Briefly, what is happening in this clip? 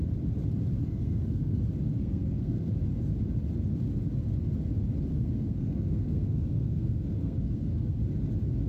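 Steady low rumble inside the cabin of a Boeing 737-800, the sound of its CFM56 jet engines while it is on the ground.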